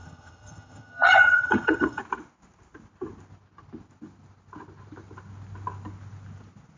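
A single sharp dog bark about a second in, followed by a quick run of hollow knocks and then scattered light taps as goats' hooves step and hop on a corrugated plastic culvert pipe.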